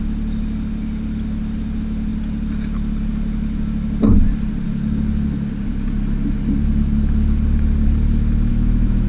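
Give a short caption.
Stock exhaust of a 2008 BMW 335i E92's twin-turbo 3.0-litre straight-six, heard at the tailpipe while driving.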